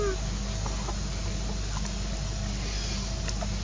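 Steady outdoor background hiss and low hum, with one short, falling animal call right at the start and a few faint clicks.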